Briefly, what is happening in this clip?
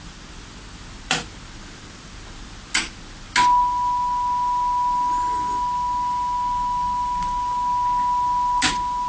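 Push-button clicks on an Aurex AD-4 dynamic range expander.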